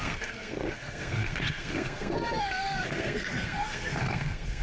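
Several people's voices at once in the confusion of a dinghy landing, with a wavering cry about two seconds in, over low wind rumble and handling knocks against the boat's rubber tube.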